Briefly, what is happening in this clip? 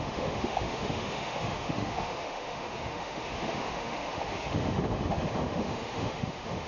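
Wind on the Danube buffeting the microphone in gusts, over choppy river water with small waves splashing in along the shore.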